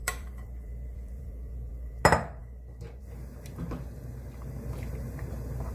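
A glass bowl and spoon clinking against a metal soup pot as seasoned dried radish greens are scraped into the boiling broth, with one sharp knock about two and a half seconds in, then a wooden spoon stirring in the pot with a few soft clicks.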